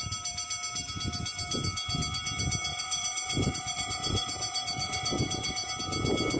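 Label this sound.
crossing bell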